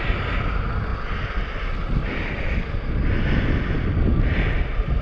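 Heavy wind buffeting the microphone, with a rushing hiss that swells and fades about once a second.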